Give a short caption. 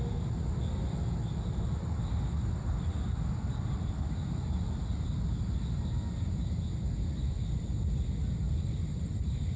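Evening outdoor ambience: a steady high insect drone over a steady low rumble.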